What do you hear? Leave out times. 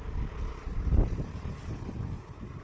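Wind rumbling on the microphone.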